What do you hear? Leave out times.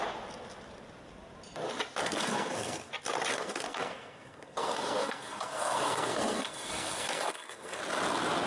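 Skateboards on stone and concrete: wheels rolling over paving, with sharp wooden clacks of boards popping and landing several times, and the scrape of boards and trucks sliding along stone ledges.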